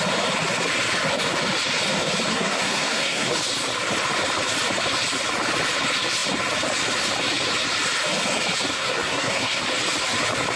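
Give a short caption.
A Eurocopter EC145 (MBB/Kawasaki BK 117 C-2) helicopter running on the ground: its twin turbine engines give a steady whine as the rotor turns.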